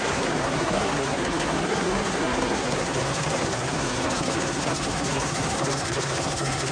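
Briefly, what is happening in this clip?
Helicopter in flight heard from aboard: turbine and rotor running steadily, a constant low hum under a wide, even rush of wind and engine noise.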